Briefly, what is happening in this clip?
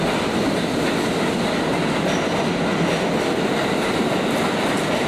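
R68 subway train pulling out of an underground station.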